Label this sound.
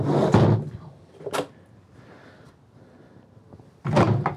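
power tool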